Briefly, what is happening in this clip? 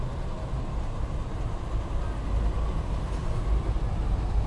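Steady low rumble with a hiss over it, even throughout, with no distinct events.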